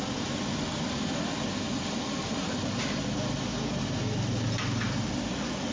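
Jalebi batter frying in a large karahi of hot oil, a faint sizzle over a steady low rumble, with a few sharp clicks in the second half.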